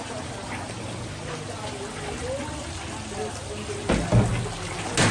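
Steady trickling and sloshing of water in a shallow crayfish pond. Two sharp knocks, about a second apart near the end, are the loudest sounds.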